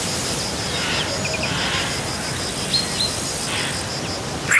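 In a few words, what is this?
bird ambience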